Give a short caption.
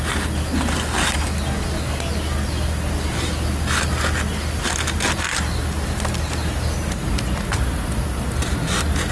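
Bottle gourd being cut on a boti, a curved blade fixed upright on a wooden base: short crisp cutting strokes at irregular intervals.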